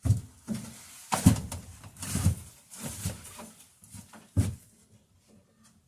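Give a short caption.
Irregular knocks, thuds and clatter of wood and tools being handled and set down, with shuffling steps in between, in a small wooden workshop.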